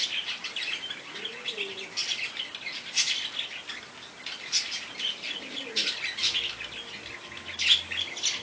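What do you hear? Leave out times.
Small birds chirping busily and continuously, with a few lower calls that glide up and down in pitch.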